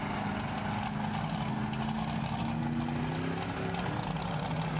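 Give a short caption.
Mud truck engines revving up and down as the trucks power through a mud pit.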